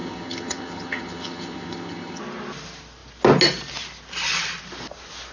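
Glass whisky bottle set down on a tabletop with one sharp clink about three and a half seconds in, followed by a short rustle and a light tick near the end. A faint steady hum stops just before the clink.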